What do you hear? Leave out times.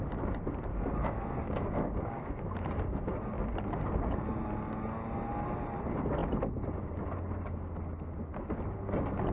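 Car engine heard from inside the cabin during a fast run on a dirt course, revving up and shifting gears over and over, the pitch climbing several times and falling back. Gravel and rough ground clatter and knock against the car throughout.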